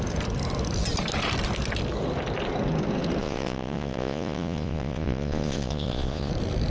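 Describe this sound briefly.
Steady rush of wind and fast-flowing canal water.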